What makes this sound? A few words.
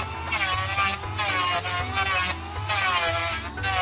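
electric planer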